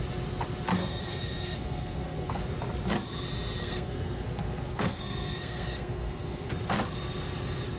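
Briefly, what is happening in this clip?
Cordless power tool whirring in short bursts as it backs the 10 mm bolts out of the plastic lower engine cover.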